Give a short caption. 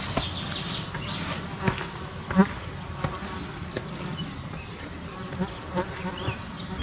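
Irregular footsteps, scuffs and gear rustling of a hiker with a heavy backpack climbing steep stone steps and rock.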